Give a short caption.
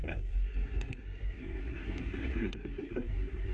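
Racing jet boat running at speed on a river: engine and water noise with heavy, irregular wind buffeting on the microphone.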